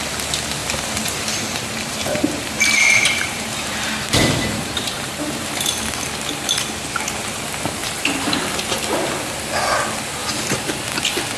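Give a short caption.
Beef and vegetables sizzling steadily on a grill pan over a portable gas stove, with scattered sharp clicks and clatter of utensils against the pan and bowls.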